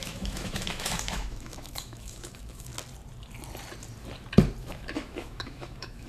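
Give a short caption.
Close-miked biting and chewing of fried boneless chicken wings and corn.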